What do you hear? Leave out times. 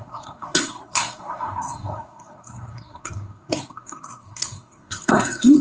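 A person eating fried chicken with her fingers: chewing with many small wet mouth clicks and lip smacks.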